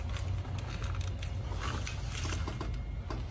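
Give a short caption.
Scattered clicks and plastic handling noises as a timing light's inductive clamp is fitted onto a spark-plug wire, over a steady low hum.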